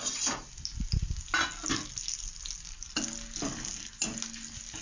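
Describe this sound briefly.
Whole spices, bay leaves, ginger and dried red chillies sizzling in hot oil in a metal kadai, while a metal spatula stirs and scrapes against the pan with repeated knocks.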